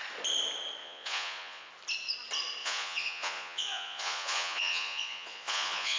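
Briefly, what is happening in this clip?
Badminton doubles rally: rackets strike the shuttlecock in quick succession, each hit a sharp crack echoing in the hall, with shoes squeaking on the court floor between the hits.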